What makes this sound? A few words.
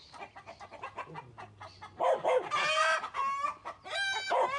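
chicken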